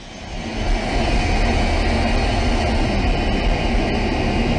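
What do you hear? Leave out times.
FMA IA-63 Pampa jet trainer's Honeywell TFE731 turbofan.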